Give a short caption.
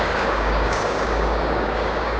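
LMS Jubilee Class 4-6-0 steam locomotive approaching under steam.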